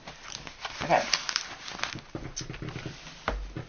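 Clear plastic cover film on a diamond painting canvas crinkling and crackling as hands flatten and smooth the canvas on a tabletop, with a dull thump near the end.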